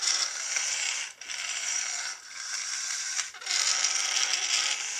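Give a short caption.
Two small DC gearhead motors driving a robot's wheels on a concrete floor.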